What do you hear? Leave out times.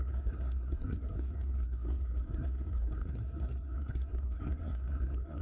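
Steady, loud low rumble of wind buffeting and road vibration on a GoPro mounted on a road bike's handlebars while it rides up a paved road.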